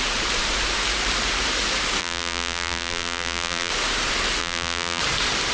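Waterfall pouring steadily: an even, unbroken rushing hiss of falling water.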